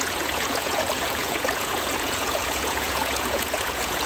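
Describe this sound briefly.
Shallow winter stream flowing steadily over stones between edges of ice: an even, unbroken rush of running water.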